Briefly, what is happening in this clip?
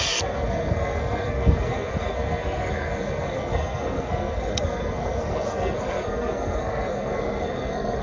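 A diesel-hauled train of boxcars rolling past with a steady low rumble and a locomotive engine hum.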